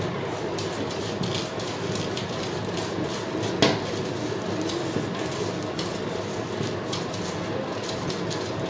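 Many small irregular clicks and ticks over a steady hiss, with one sharper click about three and a half seconds in.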